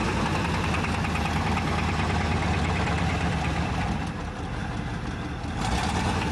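1988 Chevrolet pickup's engine idling with a steady knock, the knocking that gives the truck its nickname 'the knocker'. It eases slightly about four seconds in, then picks up again.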